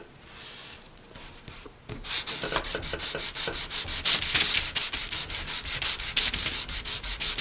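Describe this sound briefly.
Sandpaper on a sanding block rubbed in quick back-and-forth strokes over the thin wooden horizontal stabilizer of a hand-launch glider, tapering it toward paper thin.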